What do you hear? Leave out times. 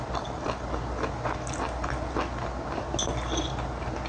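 Close-miked eating sounds: crunchy bites of yellow pickled radish and chewing of spicy mala xiang guo with noodles, made up of many short, crisp clicks and snaps.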